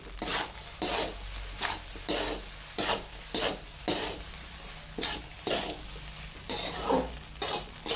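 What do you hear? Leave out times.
Steel spatula scraping and clanking against a large hammered aluminium pan as beef fried rice is stir-fried, over a steady sizzle.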